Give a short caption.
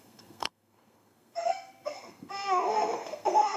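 Babies laughing hysterically, high-pitched belly laughs and giggles, switching abruptly a few times from one baby to another.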